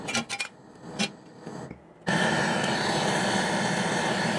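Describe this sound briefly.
Butane canister gas torch burning steadily with an even hiss, its flame held on a refrigerator filter-drier joint to braze a leak.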